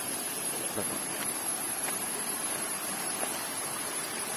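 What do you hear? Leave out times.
Steady rush of flowing water from a rocky hill stream and waterfall, with a few short clicks over it.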